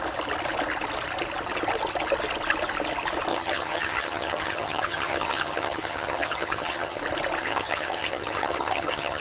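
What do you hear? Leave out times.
Mountain stream trickling and splashing steadily over rocks.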